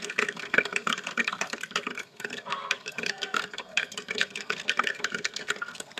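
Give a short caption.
A spoon stirring milk with sugar, chopped almonds and soaked basil seeds in a jug, clinking rapidly and repeatedly against the jug's sides as the liquid swishes.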